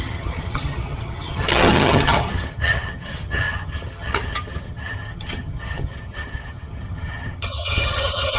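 A glass-paned wrought-iron front door shutting with a bang about one and a half seconds in, followed by faint clicks and rattles. Near the end the sound changes suddenly to a louder steady noise with several held tones.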